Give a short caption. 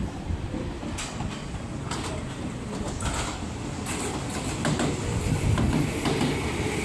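Meitetsu 1200-series and 1800-series electric train pulling into the platform: wheels clacking over rail joints and a motor whine falling in pitch as it slows.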